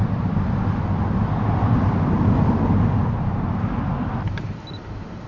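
Outdoor ambience with a passing motor vehicle: a rumbling noise that cuts in suddenly, swells for a couple of seconds and then fades. A couple of faint clicks come near the end.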